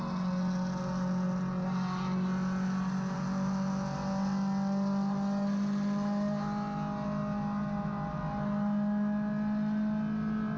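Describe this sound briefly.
Honda Civic EK's naturally aspirated VTEC four-cylinder engine droning at a steady pitch while cruising at highway speed, heard from inside the car over road and tyre noise.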